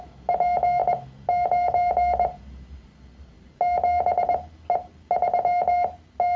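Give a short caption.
Morse code practice tone, a steady beep of about 700 Hz keyed in dots and dashes, sending random letters, figures and slashes one character after another with short gaps between them. The characters are sent at full speed with the spacing between them shortened, a stage in Farnsworth-style copy training.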